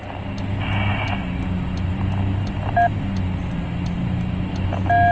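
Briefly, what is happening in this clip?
A two-note tone sounds in five irregular blasts, two of them long and three short.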